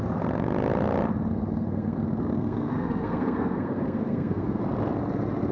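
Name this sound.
motorcycle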